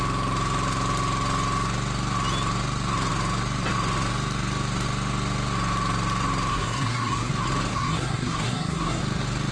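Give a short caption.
Small engine running steadily to power a Kranman log loader's hydraulic crane, with a high whine that fades and returns several times as the crane is worked to lift logs.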